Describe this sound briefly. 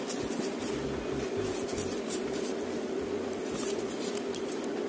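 Jumper wires being handled and plugged onto the header pins of a relay board and an Arduino Uno: scattered light clicks and rustles, over a steady hum.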